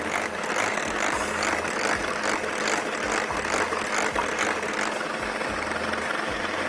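Electric hand mixer running steadily, its beaters whisking a soft cream-cheese filling in a glass bowl; it is switched off near the end.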